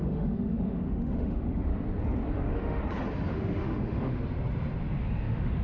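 A pair of jet aircraft flying overhead: loud, steady jet engine noise that grows brighter and hissier about two and a half seconds in.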